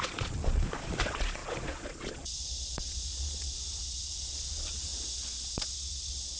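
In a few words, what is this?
insects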